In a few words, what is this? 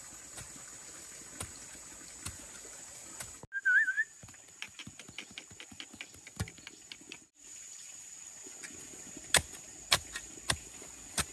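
chopping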